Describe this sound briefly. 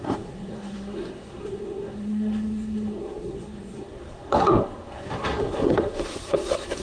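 Hands handling a plastic dash piece and wiping it with an alcohol-dampened paper towel: rubbing and rustling.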